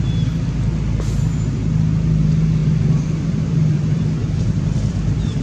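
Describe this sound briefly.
A steady low engine hum, like a motor running at idle, holds an even pitch throughout.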